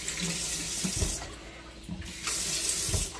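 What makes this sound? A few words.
water tap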